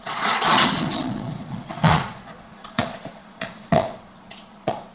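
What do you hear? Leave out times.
Kitchen handling sounds: scattered taps, knocks and short scrapes as a bowl of risen yeast dough is scraped out onto a floured board and the dough is handled.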